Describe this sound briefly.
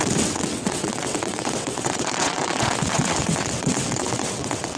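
Fireworks display: aerial shells bursting in rapid, overlapping bangs and crackles.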